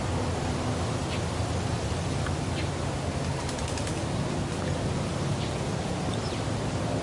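Outdoor ambience: a steady low background noise with a few faint, brief high bird chirps scattered through it.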